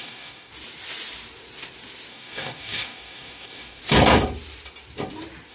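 A loud thump a little under four seconds in, with quieter knocks and rustles around it.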